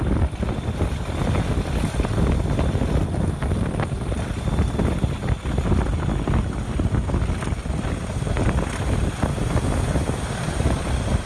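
Two Class 37 diesel locomotives, each with an English Electric V12 engine, working hard under power as they haul the train away, heard from an open carriage window behind them. A steady high whine sits over the deep engine rumble and falls slightly near the end, with wind buffeting the microphone.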